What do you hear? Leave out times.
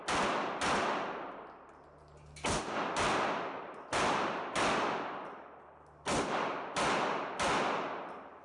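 Semi-automatic pistol fired in rapid strings, about forty shots in five bursts broken by short pauses as the shooter moves between positions. Each shot rings with a long echo off the walls of the indoor range.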